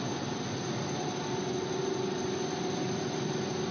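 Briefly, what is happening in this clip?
Steady machinery drone and whir of a plastic pipe extrusion line, with a held mid-pitched hum and a high whine over a broad hiss.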